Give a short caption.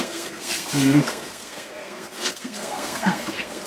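A caver squeezing through a narrow rock passage and climbing out of a hole: irregular rustling and scraping of clothing against stone, with heavy breathing and a few brief grunts or murmurs.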